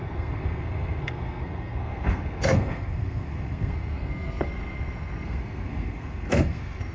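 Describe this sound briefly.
Toyohashi Railway streetcar running along its track.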